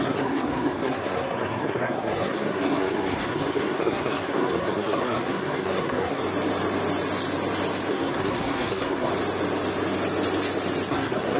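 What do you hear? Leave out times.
Truck-mounted borewell drilling rig running steadily: its engine and air drilling make a loud, unbroken mechanical drone with a deep steady hum, as the bit drills into the ground.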